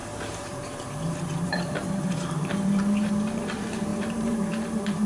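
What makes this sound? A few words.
tableware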